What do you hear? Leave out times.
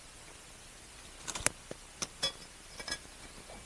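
A pan being set over a campfire: a handful of light metal clinks and knocks.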